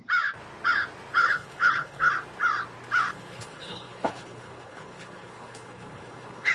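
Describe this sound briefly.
A crow cawing in two runs of short, harsh calls.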